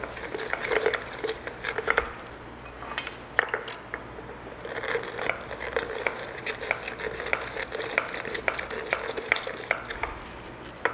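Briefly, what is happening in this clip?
Lemon halves twisted and pressed by hand on a plastic citrus reamer set on a glass jar: continuous squishing and rubbing with frequent small plastic clicks and knocks.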